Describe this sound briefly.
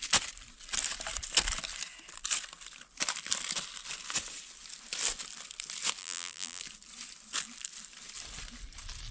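Footsteps crunching through dry fallen leaves, with the rustle and crackle of leaves and dry sticks being handled.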